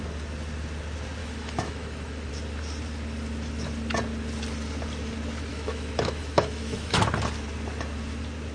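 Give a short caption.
Hand mixing spicy marinated pork in a stainless steel bowl: scattered light clicks and knocks against the bowl over a steady low hum.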